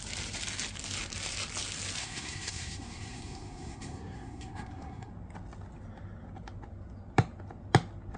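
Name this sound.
plastic wrap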